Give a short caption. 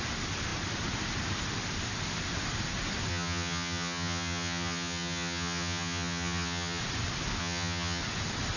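Steady rush of a waterfall pouring down onto rocks and a shallow pebbly pool at close range, with spray spattering down.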